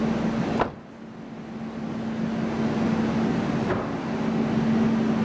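A car door shuts with a sharp thud about half a second in, against a steady low hum and rumble. After the thud the rumble drops away, then slowly builds back.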